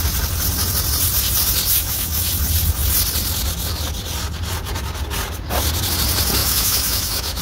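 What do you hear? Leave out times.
Hand-held applicator pad rubbing finish across a white oak tabletop in long back-and-forth strokes: a steady rough rubbing hiss that breaks off briefly a few times between strokes.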